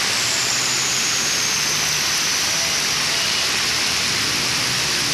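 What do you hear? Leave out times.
Heavy rain pouring down on a flooded street, with floodwater rushing, a loud steady hiss. A low engine hum from vehicles driving through the water runs underneath.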